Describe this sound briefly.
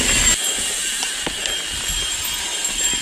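Kona Process 111 mountain bike descending a dirt singletrack: tyre rumble, wind on the camera and scattered clicks and rattles from the bike.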